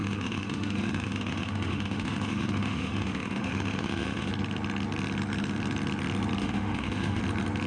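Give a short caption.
Diesel engine of a standing passenger train idling steadily with a constant low hum.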